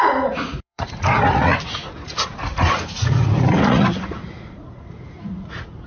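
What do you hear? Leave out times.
Dogs barking and whining: a string of separate calls with short gaps between them.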